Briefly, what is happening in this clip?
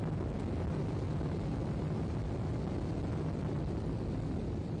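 Cabin noise of an Airbus A320neo on its landing rollout: a loud, steady rumble of engines and wheels on the runway that eases off as the aircraft slows.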